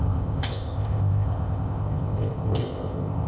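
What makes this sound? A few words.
rumble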